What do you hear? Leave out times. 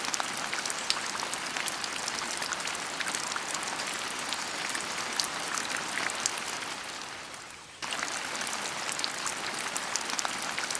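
Rain-like steady hiss dotted with many fine ticks, like drops pattering on a surface.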